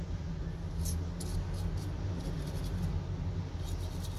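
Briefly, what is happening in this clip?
Small brush scrubbing a water-damaged phone circuit board.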